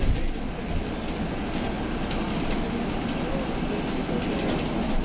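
Steady running rumble of a bus in motion, heard from inside the cabin: engine and road noise with a light rattle.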